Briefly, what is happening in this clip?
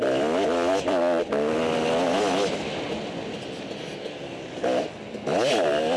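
Motocross dirt bike engine heard from a helmet-mounted camera, revving up and down as the bike rides the track's jumps and corners. Its pitch keeps rising and falling, with several short sudden drops in level where the throttle is shut off.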